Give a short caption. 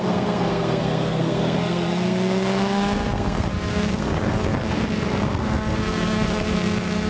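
Quadcopter drone's electric motors and propellers whining steadily in flight.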